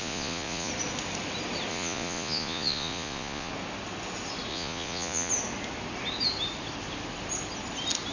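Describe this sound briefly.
Birds calling outdoors.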